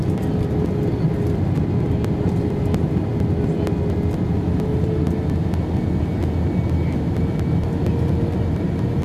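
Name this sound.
airliner cabin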